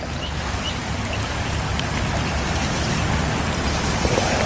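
Floodwater running across a street, a steady rushing of flowing water.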